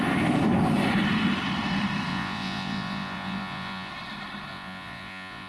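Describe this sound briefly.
Tipper truck's diesel engine running steadily as it tips a load of earth.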